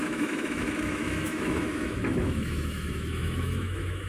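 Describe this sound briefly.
Diesel engines of mobile cranes running and revving as they lift a steel boat, their pitch rising and falling slowly as they take the load.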